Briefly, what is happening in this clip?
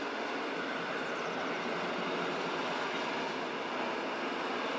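Rhaetian Railway Ge 4/4 II electric locomotive and its train of Einheitswagen I passenger coaches running past, making a steady rolling noise of wheels on the metre-gauge track.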